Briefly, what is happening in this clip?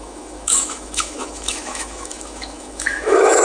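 Close-up mouth sounds of eating noodles.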